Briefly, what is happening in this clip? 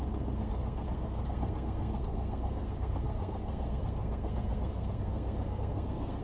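Cessna 172's piston engine and propeller running steadily at low power while taxiing.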